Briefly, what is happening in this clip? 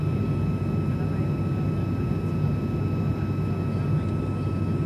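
Cabin sound of a turboprop airliner in flight: a loud, steady low drone from the engines and propellers, with a steady high whine above it.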